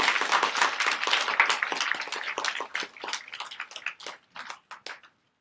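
Audience applauding: a dense round of clapping that thins out to a few scattered claps and stops about five seconds in.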